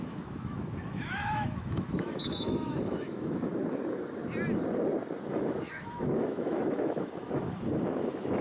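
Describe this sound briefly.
Wind noise on the camera microphone, steady and fluctuating throughout, over indistinct distant shouts from players and spectators on an open soccer field.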